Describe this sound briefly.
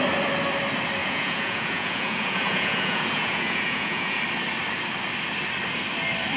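Superfast express train passing at speed on the near track.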